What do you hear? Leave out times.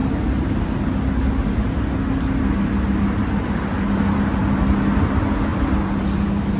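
Lamborghini Huracán's V10 engine idling steadily: an even low hum and rumble with no revving.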